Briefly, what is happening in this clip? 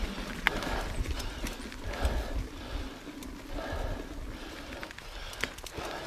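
Mountain bike rolling fast over a wooden plank boardwalk, tyres and frame rattling and knocking over the slats.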